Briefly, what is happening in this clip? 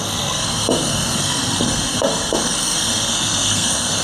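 Stiletto high heels clicking on a ceramic tile floor: about eight sharp heel taps at an uneven pace.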